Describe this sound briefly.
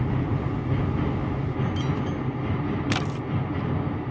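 Steady low rumble of a burning gas well blowout.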